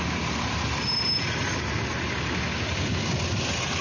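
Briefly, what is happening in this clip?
Diesel engines of double-decker buses running at a roadside stop, with steady, loud street traffic noise as a KMB Volvo B9TL double-decker arrives and pulls in.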